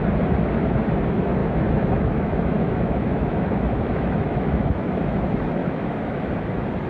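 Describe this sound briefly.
Snow avalanche pouring down a high cliff face.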